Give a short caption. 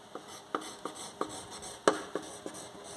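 Pencil scratching on paper in quick back-and-forth hatching and shading strokes.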